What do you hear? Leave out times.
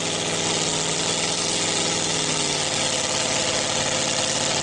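A mud-bogging pickup truck's engine running hard as the truck ploughs through a deep mud pit.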